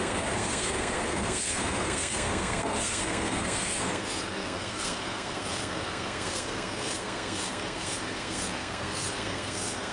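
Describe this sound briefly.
Sweeping with a plastic broom.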